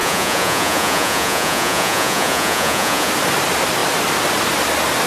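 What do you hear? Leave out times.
Waterfall pouring steadily into a rocky pool: an even, unbroken rush of water.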